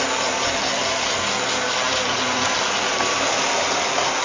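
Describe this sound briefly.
Faller toy train locomotive running steadily around its track pulling four wagons, its small electric motor and wheels making a continuous whirring noise.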